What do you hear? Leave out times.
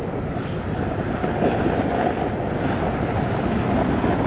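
Wind rushing over the microphone of a camera carried downhill on a ski slope.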